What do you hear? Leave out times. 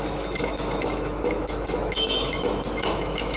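Ice tea being stirred with a long metal spoon in a tall glass mug full of ice: a steady run of quick clinks and rattles of ice and metal against glass.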